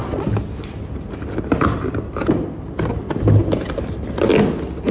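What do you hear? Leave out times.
Cardboard blind-box case and its boxes being handled: irregular rustling and scraping of paperboard, with sharper taps and knocks now and then.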